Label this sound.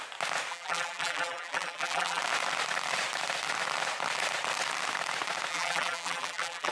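firecrackers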